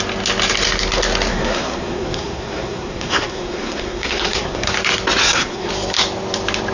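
Paper warranty cards and a fold-out instruction leaflet rustling and crackling as they are handled and unfolded, in irregular short crackles, over a faint steady hum.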